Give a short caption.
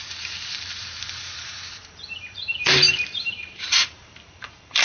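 Daisy Model 1999 lever-action BB gun being cocked and fired: a series of sharp clicks and snaps.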